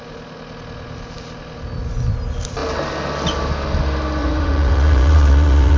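Tracked skid loader's engine running as its hydraulic auger drills a post hole, getting louder from about two and a half seconds in and running steadily loud near the end.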